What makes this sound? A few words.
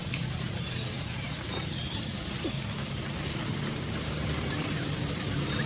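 motor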